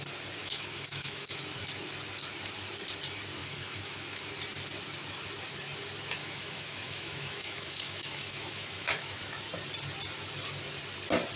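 Small plastic food-colour bottle being handled: light clicks and ticks as the cap is twisted open and the bottle is tapped and shaken over a bowl, in two bursts, with a couple of sharper knocks near the end.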